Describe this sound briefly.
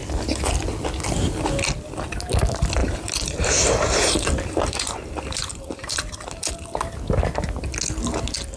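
Close-miked eating: irregular biting, crunching and chewing with wet mouth sounds as a man eats bhatura (fried bread) and momos.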